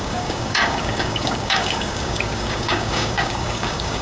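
Four light metal clinks, spread unevenly, as a long spoon and the lid knock against a stainless steel brew kettle.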